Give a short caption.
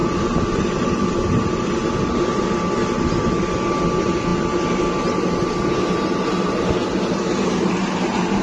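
Large electric motor belt-driving a centrifugal water pump, running steadily with a constant hum and a high whine as it lifts canal water.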